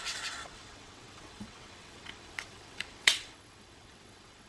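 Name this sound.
marker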